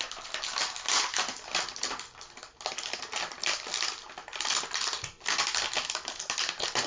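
An action figure's plastic and cardboard packaging being worked open by hand: an irregular run of clicks, crackles and crinkles, with a sharp crack about half a second in.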